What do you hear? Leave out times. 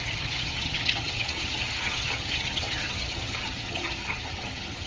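Sliced garlic, curry leaves, mustard and cumin seeds sizzling in hot oil in a pan, stirred with a steel spatula.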